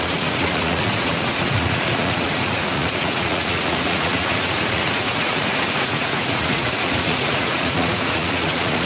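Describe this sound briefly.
Heavy rain pouring down onto a flooded street.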